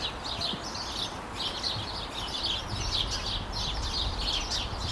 Swaythling, Southampton, UK - 029 Starlings
29 January 2017